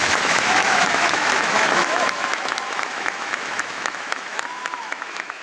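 Audience applauding, the clapping starting at once and thinning out and fading away over about six seconds.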